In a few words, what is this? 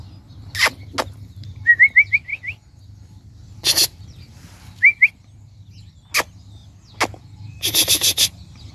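puppy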